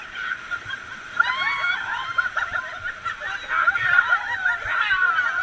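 Whitewater rapids rushing and splashing around an inflatable raft, with several rafters' voices calling out over the water from about a second in.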